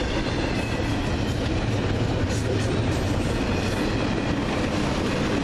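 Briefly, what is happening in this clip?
Double-stack intermodal freight train's well cars rolling past: a steady rumble of steel wheels on rail with clickety-clack over the rail joints, and faint high tones wavering above.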